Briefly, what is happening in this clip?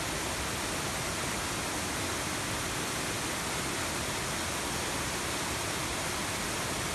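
Fast, turbulent river water rushing and foaming white past a water-intake screen: a loud, steady rush that does not change.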